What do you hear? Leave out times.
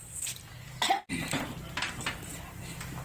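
Close mouth sounds of biting and chewing clusters of small sour seeds or berries stripped off a stalk with the teeth, several short crunchy clicks.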